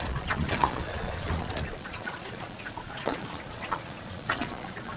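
Lake water lapping and trickling against the boat's hull, with small irregular splashes.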